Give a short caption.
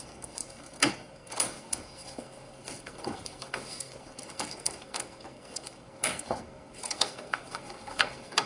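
Irregular plastic clicks and taps of wiring-harness clips and electrical connectors being snapped onto the plastic cooling-fan shroud, a dozen or so scattered snaps.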